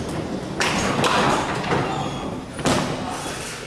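Duckpin bowling balls rolling on wooden lanes, with two sharp crashes of balls hitting pins, about a second in and again about three seconds in.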